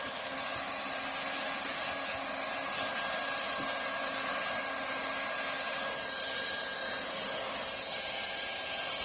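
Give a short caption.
Handheld hot-air plastic welder running steadily, its blower giving a constant hiss with a steady whistle tone, as it heat-welds roofing membrane flashing around a roof curb.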